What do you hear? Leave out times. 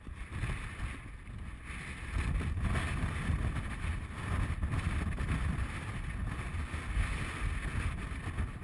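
Wind buffeting the microphone of a camera carried by the rider of a fast-moving horse.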